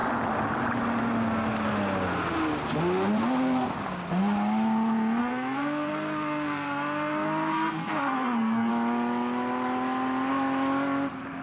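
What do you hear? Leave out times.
BMW E30 rally car's engine at full effort on a special stage.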